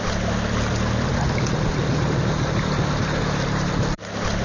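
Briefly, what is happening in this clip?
Small stream rushing and splashing over a shallow riffle, a steady water noise.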